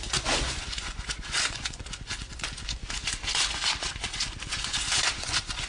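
Brown paper and masking tape crinkling and rustling in the hands as a taped parcel is unwrapped, with irregular sharp crackles and a few louder snaps.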